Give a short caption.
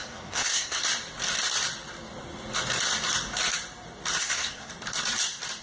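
A 3x3 speed cube being turned fast by hand: bursts of rapid clicking and clacking as its layers snap round, broken by short pauses, with a few louder single knocks.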